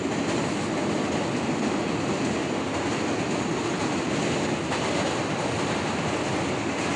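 Steady running noise of an R188 subway car in motion on an elevated line, heard from inside the car.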